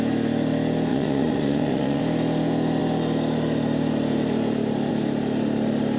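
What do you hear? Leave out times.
Can-Am Outlander 450 ATV's single-cylinder engine running steadily as the quad is ridden along a trail, its pitch rising and falling gently with the throttle.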